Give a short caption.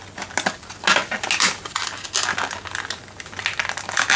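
Clear plastic blister packaging crinkling, crackling and snapping in the hands as a 1:64 diecast car is worked free of it. A few sharp clicks come first.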